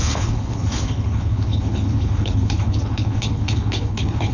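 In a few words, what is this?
Jenga blocks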